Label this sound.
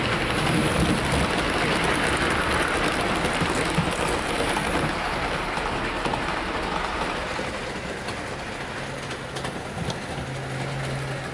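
model train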